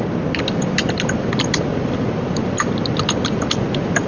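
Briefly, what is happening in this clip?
Keystrokes on a computer keyboard: irregular clicking typing in short spells, with pauses between them.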